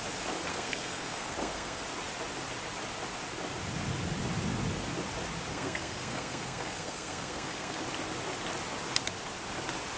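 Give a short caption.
Heavy rain pouring down in a steady hiss.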